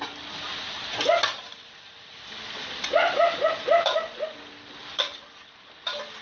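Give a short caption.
Wild boar meat sizzling as it is tipped into a hot wok of frying greens, with a few sharp knocks on the wok.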